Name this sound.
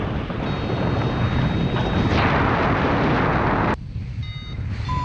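variometer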